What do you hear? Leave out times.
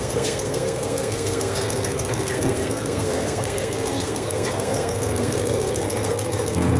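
Homemade pulse motor built on a microwave-oven transformer, running steadily: its magnet rotor spins on a bearing while a magnetic switch pulses the coil.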